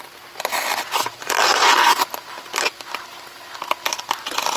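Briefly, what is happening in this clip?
A taped cardboard box being opened with a box cutter and by hand: cardboard scraping and rustling, with packing tape ripping off in several short squeaky screeches, and paper and plastic wrap crinkling.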